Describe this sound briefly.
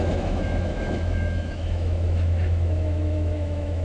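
Tail coaches of a VIA Rail passenger train rolling past on the rails.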